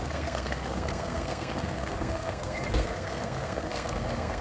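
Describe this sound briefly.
A pot of collard greens in broth simmering on a gas stove, a steady bubbling.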